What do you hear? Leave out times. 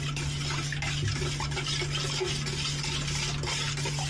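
Metal spoon stirring warm milk in a stainless steel bowl, scraping and clinking against the sides to dissolve sugar and salt. A few light taps come first.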